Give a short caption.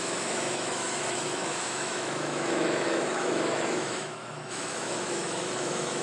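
Buffing machine running steadily with its felt buffing wheels spinning.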